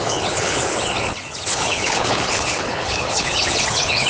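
Hands scraping and pressing loose soil and mulch back into the hole around a newly set sprinkler head, with a few soft scrapes and knocks. Birds chirp faintly in the background in the second half.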